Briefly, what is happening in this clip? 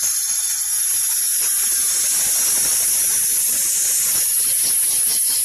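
A loud, steady hiss that starts abruptly and holds level, strongest in the high range.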